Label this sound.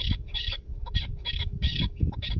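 partridge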